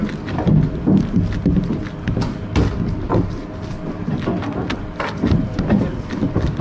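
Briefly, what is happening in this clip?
3x3 speedcube being turned one-handed: rapid, irregular clacking of the layers, with sharper knocks as the cube is turned against the table.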